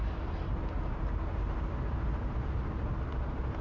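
Steady low rumble of idling diesel vehicles and road noise, even throughout with a faint steady hum and no distinct knocks.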